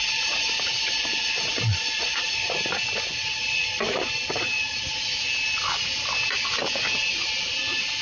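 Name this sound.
insects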